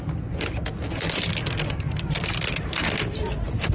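Loose rounded pebbles clicking and clattering against each other as an otter wriggles and rolls on its back on them, with one dull knock near the end.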